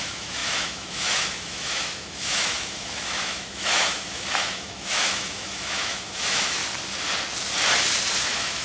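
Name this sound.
wheat rustling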